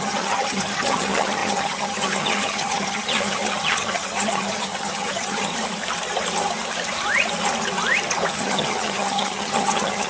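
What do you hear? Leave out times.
Water running steadily from a plastic hose, trickling and splashing over toy vehicles and into shallow muddy water, with many small drips.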